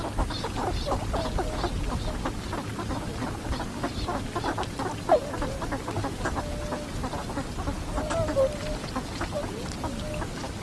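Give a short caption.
Northern pintails foraging on a gravel shore: many small clicks and rattles of bills working through pebbles and dabbling at the water's edge, with a few short duck calls here and there.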